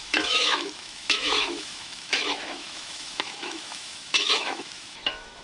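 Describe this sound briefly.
Chopped onions frying in hot oil in a large steel kadai, sizzling steadily while a steel spatula scrapes and turns them in repeated strokes.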